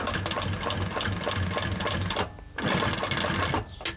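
Hightex 7138 industrial compound-feed walking foot sewing machine stitching through denim in two short runs, with a brief stop between them, about two and a half seconds in, while the reverse lever is being demonstrated.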